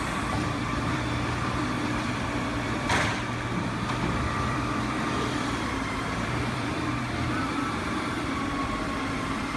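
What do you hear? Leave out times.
Forklift engine running steadily while its hydraulic pallet-inverter attachment clamps and turns a pallet load, with a few sharp knocks along the way.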